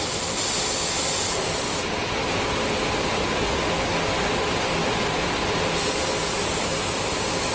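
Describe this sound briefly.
Masterwood Atlas 5XL 5-axis CNC machining center running, a steady hiss and hum.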